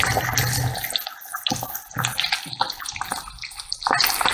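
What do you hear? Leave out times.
Eggs frying in hot oil in a pan: a dense sizzle full of sharp popping crackles.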